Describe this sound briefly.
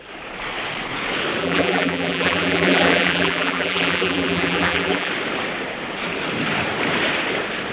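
Ocean waves rushing and crashing, swelling and ebbing.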